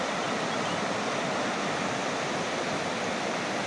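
Fast-flowing river water rushing over rocks in the shallows: a steady, even rush with no separate splashes or knocks.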